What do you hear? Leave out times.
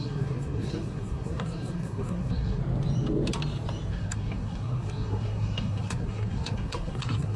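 Scattered clicks and knocks of hoses and the top-mount intercooler being pulled loose and lifted out of a Subaru WRX engine bay, over a steady low hum.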